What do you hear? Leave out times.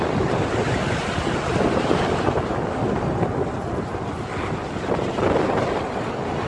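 Wind rushing over the microphone from a moving vehicle, with the vehicle's running and road noise beneath: a steady rush that swells and eases.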